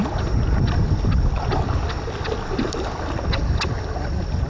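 Low, steady rumble of wind on the microphone and water at the shore, with a few faint clicks.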